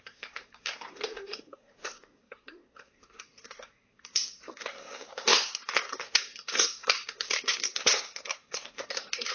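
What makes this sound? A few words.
foil wrapper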